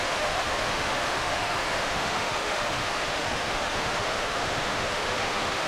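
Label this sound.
river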